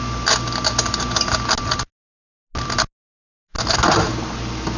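Mirror blocks puzzle cube being turned fast by hand, its plastic layers clicking in quick irregular runs, then a knock about four seconds in as the cube is put down on the wooden table. The sound cuts out completely twice, briefly, in the middle.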